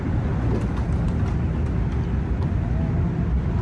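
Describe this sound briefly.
Steady wind noise on the microphone, a low rumble with no break, over wind-ruffled lake water.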